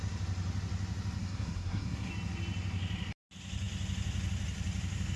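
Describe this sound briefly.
Royal Enfield Super Meteor 650's 648 cc parallel-twin engine idling steadily, heard up close.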